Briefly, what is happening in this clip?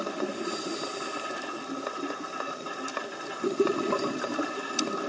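Scuba diver breathing through a regulator underwater.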